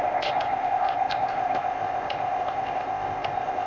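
A steady hum, with a few short, faint clicks of eating: chewing and fingers pulling apart a fried chicken thigh.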